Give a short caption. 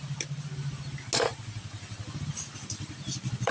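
Knife clicking and tapping as a scalded chicken is cut up over a basin, with a steady low motor hum underneath.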